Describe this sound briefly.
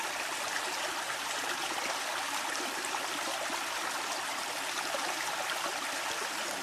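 Stream water running steadily.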